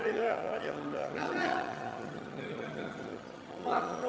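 Men's voices calling and talking during indoor futsal play.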